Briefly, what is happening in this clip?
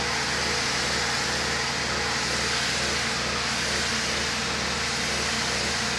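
Pressure washer running steadily: the small engine's constant drone under the hiss of the high-pressure water jet spraying a wall.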